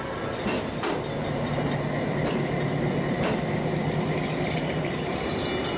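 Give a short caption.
EMD SW8 diesel switcher's eight-cylinder 567 engine running with a steady low hum as the locomotive rolls past close by, with wheel and rail noise and a few clicks.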